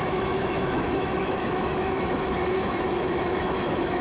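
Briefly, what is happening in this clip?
Empty covered hopper cars of a Norfolk Southern freight rolling past close by, the wheels running on the rails with a steady squeal of several held tones over the rumble.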